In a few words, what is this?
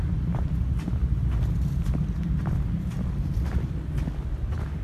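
footsteps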